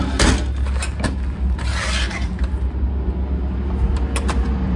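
A steel ruler clacking down on a sheet of galvanized steel, then a marker drawn along it in one short scraping stroke, with a few lighter taps of the ruler on the sheet near the end. A low steady hum runs underneath.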